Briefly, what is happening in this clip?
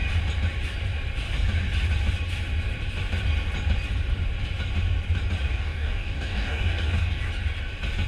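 A diesel-hauled freight train of box wagons rolling past close by.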